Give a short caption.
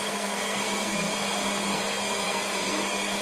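Hobby CNC spindle running steadily with a 1/16-inch flat end mill carving into a linoleum sheet, a continuous high whine over a lower hum that comes and goes.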